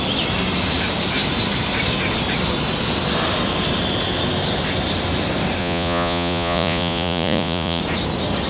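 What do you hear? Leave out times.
Parrot AR.Drone quadcopter's four brushless motors and propellers whining in flight over a steady hiss.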